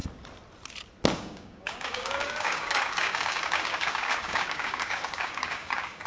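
A single loud sharp sound about a second in, then a crowd applauding with some cheering for about four and a half seconds, fading near the end.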